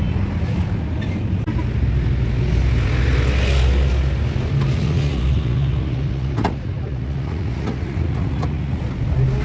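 A motor vehicle engine running steadily, swelling about three to four seconds in, with a few sharp clicks later on.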